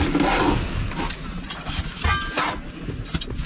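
Knife carving a grilled steak on a cutting board, with scraping and handling noises and a sharp ringing clink about one and a half seconds in.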